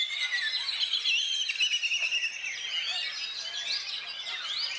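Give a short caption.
An oriental magpie-robin singing in its cage: a fast, varied run of whistles and trills. Many other caged songbirds sing at once around it.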